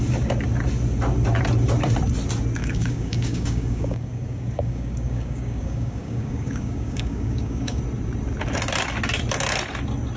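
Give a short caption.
Coin-operated spiral gumball machine in use.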